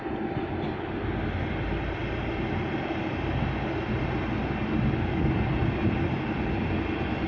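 Steady low rumble of the Evergreen E-type container ship Ever Elite under way as it passes close by, with a faint steady hum over it.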